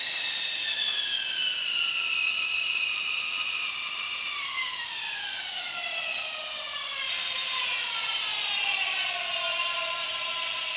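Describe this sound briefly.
Compressed air hissing from an air hose into the cylinder of a pneumatic stilt prototype.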